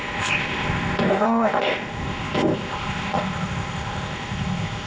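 Aluminium cooking pot lifted off a gas cooker's pan support, with a few sharp knocks, the loudest about two and a half seconds in, over a low steady hum.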